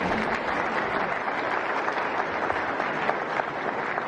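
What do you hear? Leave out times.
Audience applauding: clapping breaks out all at once and keeps up at an even, full level.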